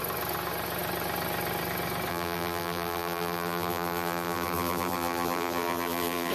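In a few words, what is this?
tractor engine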